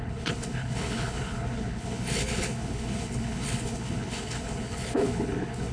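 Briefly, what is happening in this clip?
Light handling noises from craft work.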